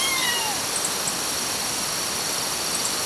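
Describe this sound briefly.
Young kittens mewing.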